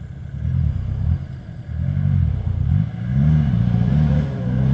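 Land Rover Discovery 300Tdi's 2.5-litre four-cylinder turbodiesel revved hard in about four surges, its pitch rising and falling each time, as the vehicle struggles to climb out of a muddy ditch where it is stuck.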